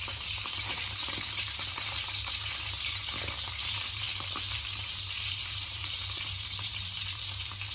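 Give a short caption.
Whole seasoned frogs frying in oil in a steel wok.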